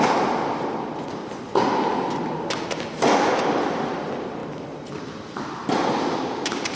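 Tennis balls struck by rackets and bouncing on an indoor court, a sharp hit about every second and a half, each ringing on in the hall's long echo.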